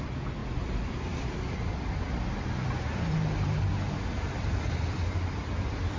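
City street traffic: car engines running and passing as a low rumble that swells about two and a half to three and a half seconds in.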